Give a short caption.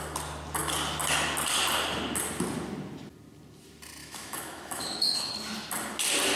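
Table tennis rallies: the ball clicks off the paddles and bounces on the table in quick runs of hits, with short pauses between points.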